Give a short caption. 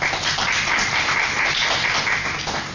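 Scattered audience applause.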